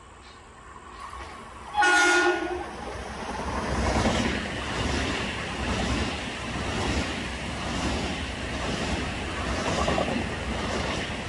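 Electric commuter train sounding one short horn blast about one and a half seconds in, a chord of several tones. The train then passes close by, its wheels rumbling and clacking over the rails as the cars roll past.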